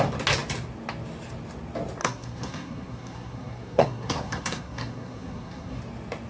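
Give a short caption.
Scattered clicks, taps and crinkling of a plastic hair-dye sachet and a clear plastic box being handled as the sachet is opened and its contents put in the box.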